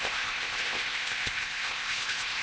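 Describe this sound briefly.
Chunks of meat frying in hot oil in a wide metal pot, sizzling steadily while a metal ladle stirs and scrapes them.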